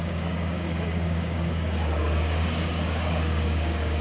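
Amphibious excavator's diesel engine running steadily with a low, even drone, a little louder from about two seconds in as the arm works.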